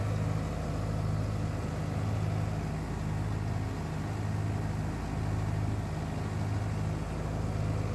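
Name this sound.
tractor thresher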